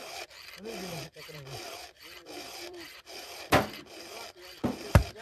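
Repeated rasping strokes of a file on the cutters of a Husqvarna 572 XP's saw chain, each with a squeal that rises and falls. Two sharp knocks, the loudest sounds, come about three and a half and five seconds in.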